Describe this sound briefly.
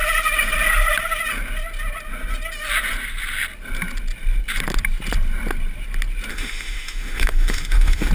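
Downhill mountain bike descending a rough dirt trail at speed: tyres on dirt, the bike clattering over bumps, with steady wind rumble on the microphone.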